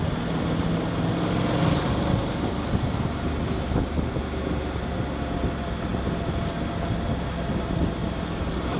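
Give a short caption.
Motorcycle engine running at road speed, mixed with heavy wind rumble on the microphone and a few short gusts.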